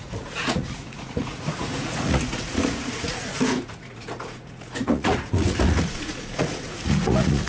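Handling noise from a cloth drawstring bag holding a football helmet being worked open: irregular rustling and taps, with a few heavier thumps in the second half.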